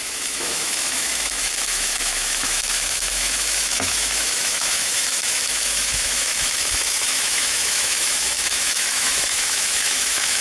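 Meat sizzling on a charcoal grill, a steady hiss scattered with small crackles and pops, one sharp pop about three and a half seconds in; the sizzle grows slowly louder toward the end.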